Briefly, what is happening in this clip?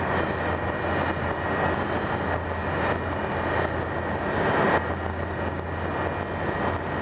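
Steady rushing noise of an Italo ETR 575 (Alstom AGV) high-speed train running at speed, heard from inside the passenger cabin, with a steady high whine over it.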